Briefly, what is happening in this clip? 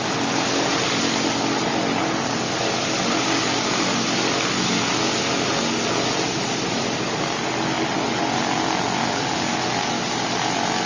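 A Douglas DC-3's Pratt & Whitney R-1830 Twin Wasp fourteen-cylinder radial engines running at a steady speed on a ground run, with the propellers turning. Loud and even throughout.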